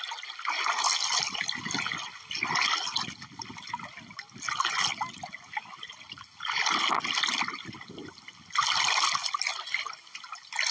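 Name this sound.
water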